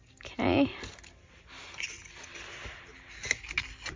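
A short vocal sound about half a second in. Then faint rustling of a small sticker box and its packaging being handled, with a few light clicks near the end.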